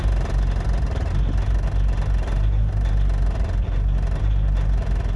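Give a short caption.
Volkswagen Golf 2 1.6-litre four-cylinder diesel engine idling, heard from inside the cabin.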